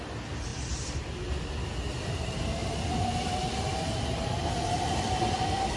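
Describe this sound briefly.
Aonami Line 1000-series electric train pulling away from the platform, with a heavy rumble of the cars rolling past. Its traction motors whine, rising slowly in pitch as it accelerates.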